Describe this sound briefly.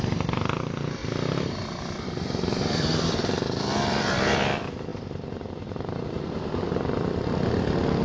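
Several quad bike and dirt bike engines running as the machines ride past.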